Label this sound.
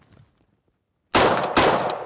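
rifle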